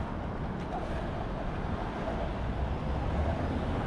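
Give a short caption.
Steady city street traffic noise: a continuous rumble of passing vehicles.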